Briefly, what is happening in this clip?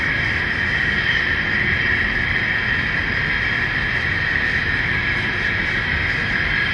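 Model diesel locomotives running steadily along the layout track, making a constant even running sound with no breaks.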